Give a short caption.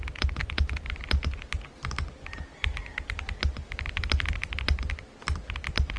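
Typing on a GMK67 mechanical keyboard with lubed Gateron KS3 Yellow linear switches and a one-layer tempest mod: fast bursts of keystrokes with short pauses between them, and a brief lull a little past the two-thirds mark.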